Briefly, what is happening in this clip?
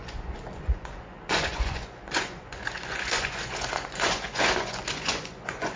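Plastic packaging and paper of a micro-brick kit being torn open and handled.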